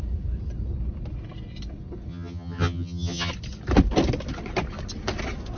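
A person climbing out of a car: light clicks and rattles of the door and belongings, then the car door shutting with a thump about four seconds in, over a steady low rumble.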